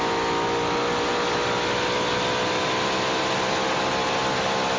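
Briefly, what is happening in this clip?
Racing boat engine heard on board at racing speed, a steady high-revving note over rushing wind and water.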